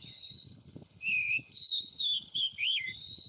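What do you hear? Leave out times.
Oriental magpie-robin singing.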